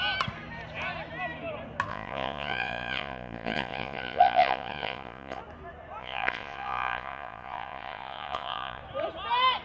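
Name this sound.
voices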